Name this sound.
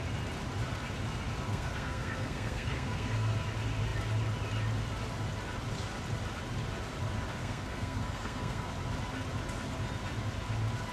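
rain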